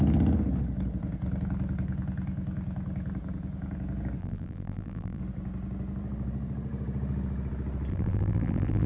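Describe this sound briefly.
1990 Harley-Davidson FLH's Evolution V-twin idling.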